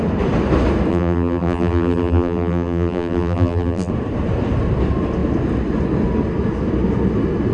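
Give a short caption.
Budd R32 subway car heard from inside, running through the tunnel with a loud steady rumble of wheels on rail and scattered clicks as it slows into a station.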